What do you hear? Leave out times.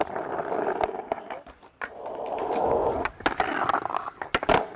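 Skateboard wheels rolling on rough concrete, with repeated sharp clacks of the board's tail popping and the deck landing.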